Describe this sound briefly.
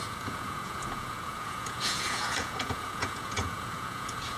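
A cleaned and reassembled 4-horsepower DC electric motor being turned and handled by hand, giving a faint steady whir with scattered clicks and short scrapes; it sounds smooth.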